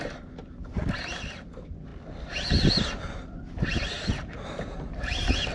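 Fishing reel cranked while a hooked striped bass pulls, the drag slipping in short squealing buzzes about once a second: the drag is set loose enough to let the fish take line.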